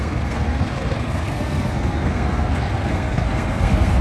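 Steady low rumble of city street traffic, a continuous noise with no distinct events.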